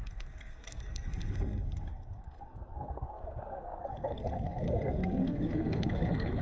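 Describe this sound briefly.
Muffled underwater rumble and gurgling, as picked up by a submerged camera.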